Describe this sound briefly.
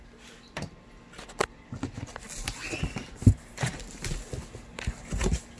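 Cardboard shipping box being opened by hand: flaps scraping and knocking, with cardboard and plastic wrap rustling. The sounds come as irregular knocks and scrapes.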